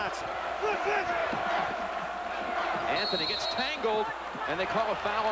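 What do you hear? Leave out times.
Basketball bouncing on a hardwood court, short repeated thuds, over the murmur of an arena crowd.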